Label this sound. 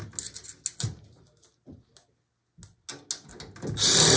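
power drill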